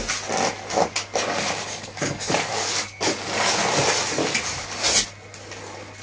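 Irregular rustling and light knocks of packaging being handled while a monitor is unboxed, dying down about five seconds in.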